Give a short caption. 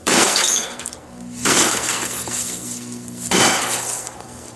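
An old CRT television being smashed.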